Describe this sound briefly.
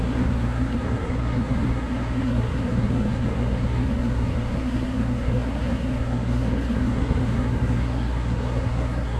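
Ship's engine machinery running steadily: a constant low drone with a steady tone in it.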